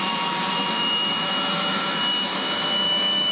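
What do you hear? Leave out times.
AiResearch Garrett GTP70-9 turboshaft APU spooling up during start-up.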